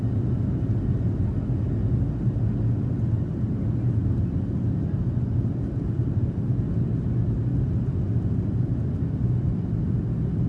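Steady cabin rumble of a Boeing 737-800 taxiing, its CFM56-7B engines running at low power, heard from a seat over the wing.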